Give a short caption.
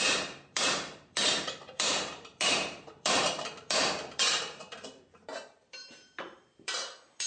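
Hand hammer striking a sheet-steel bascinet half held over a stake.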